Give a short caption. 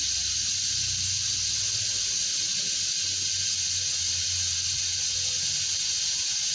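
Brake bleeding tool hissing steadily as it draws brake fluid and air out through the rear wheel's bleed valve, with a low uneven rumble underneath.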